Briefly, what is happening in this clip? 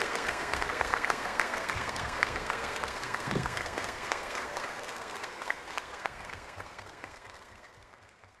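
Audience applauding a live orchestral performance.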